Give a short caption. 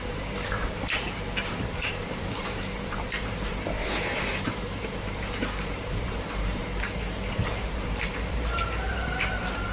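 A person eating rice and curry by hand from a steel plate: chewing, with irregular sharp clicks from the mouth and the fingers working the food on the plate, over a faint steady low hum.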